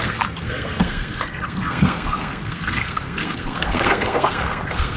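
Water sloshing and splashing around a small wooden boat (thoni) underway, with scattered light knocks.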